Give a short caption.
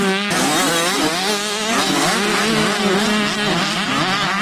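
Several motocross motorcycles racing, their engines revving up and down and overlapping as they accelerate and shift, over a steady low drone.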